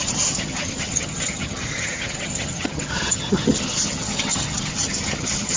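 A dog panting in quick, even breaths after running and play, a sign that it is tired and warm.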